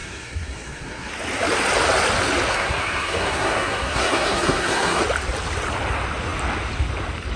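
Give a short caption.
Small waves of a calm sea lapping and washing onto a sandy shore.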